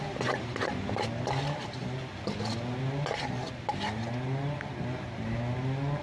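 Raw frogs and fingers clinking and knocking against an aluminium bowl as they are mixed with spice paste by hand: a cluster of sharp clinks in the first second and a half, and two more around three to four seconds in. A steady low hum that rises in pitch over and over runs underneath.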